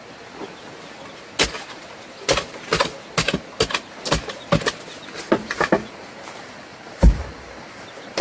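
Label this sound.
hoe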